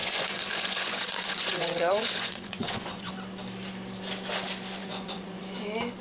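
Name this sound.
plastic bag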